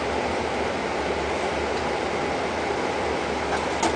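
Steady flight-deck noise of an airliner on approach: a constant rush of airflow and ventilation over a low hum, with a few short clicks near the end.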